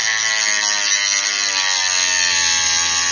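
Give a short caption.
Small handheld rotary tool spinning a sanding drum against the plastic of a model car body's wheel arch.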